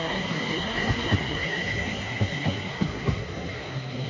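Class 350 Desiro electric multiple unit, a pair of units (350126 leading), passing through the station at speed. It runs with a steady high whine and, from about a second in, an irregular run of wheel knocks over the track.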